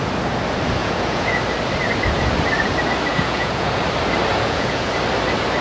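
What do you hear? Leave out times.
Storm wind blowing through grass and weeds, a steady rustling hiss of wind noise without pauses.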